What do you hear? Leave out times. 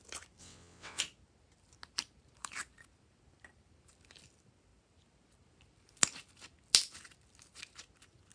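Glossy slime being worked by hand, giving sharp sticky clicks and crackling pops in three short clusters with quiet gaps between them.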